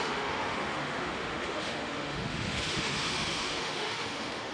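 Street traffic noise: a steady low rumble of cars, with a louder hiss that swells about two and a half seconds in and fades a second or so later.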